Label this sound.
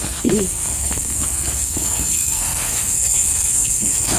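ambience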